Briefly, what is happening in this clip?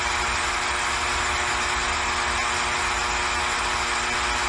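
A steady hum with hiss, even throughout, with no voices, clapping or knocks standing out.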